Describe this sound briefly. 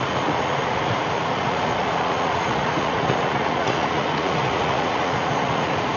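Diesel-hydraulic locomotives Dv15 and Dv16 running steadily as they move a short passenger train slowly through the rail yard, with a few light clicks over the steady engine noise.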